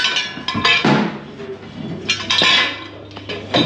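Metal tools and parts clanking and clinking, about four strikes, each with a brief metallic ring.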